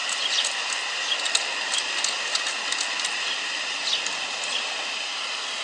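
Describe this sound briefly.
Small electric suction fan on a model steam boiler's chimney running steadily with a hiss and faint whine, drawing up the freshly lit coal fire.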